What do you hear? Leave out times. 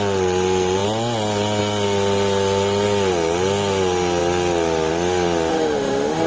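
Large two-stroke chainsaw cutting through the base of a thick teak trunk, running at high revs throughout.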